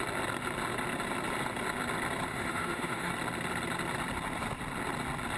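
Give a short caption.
Polaris RZR side-by-side's engine running steadily as it drives over a dirt and gravel track, with tyre and gravel noise close to the bumper-mounted microphone.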